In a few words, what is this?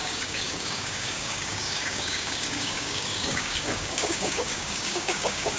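chicken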